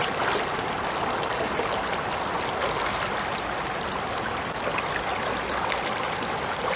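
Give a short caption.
Shallow river running fast over pebbles and stones: a steady babble of rushing water, with a fine crackle of small splashes.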